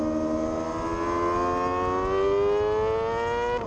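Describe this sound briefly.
Sportbike engine heard onboard at speed, with wind rush over the microphone.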